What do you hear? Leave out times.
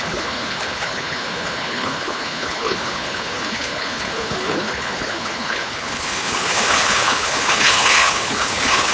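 Jungle stream flowing steadily.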